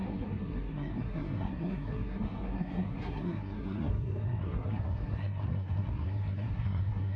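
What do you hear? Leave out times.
Steady low rumble of a passenger train running, heard from inside the coach.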